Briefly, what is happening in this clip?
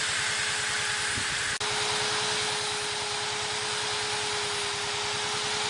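Handheld electric rotary tool with a carving burr running at a steady whine while it grinds into wood, with a continuous hiss.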